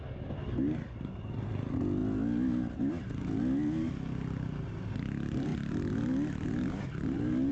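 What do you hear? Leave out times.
Off-road dirt bike engine under constant throttle changes, its pitch rising and falling in quick, repeated revs as the rider accelerates and backs off along the trail.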